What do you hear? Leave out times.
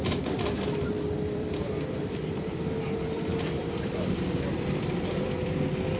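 Inside a PAZ Vector Next bus on the move: a steady engine and driveline rumble with a whine that rises slowly in pitch.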